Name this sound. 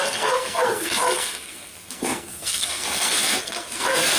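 dog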